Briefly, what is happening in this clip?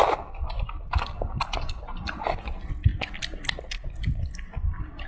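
Close-miked wet eating sounds of saucy fried noodles being chewed: many small sticky mouth clicks and smacks over low thumps.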